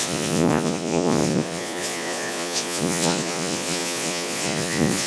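Wind of over 30 knots buffeting the microphone, with a strong gust about half a second in and a smaller one near the end, and scattered light ticks from the rigging of moored sailboats.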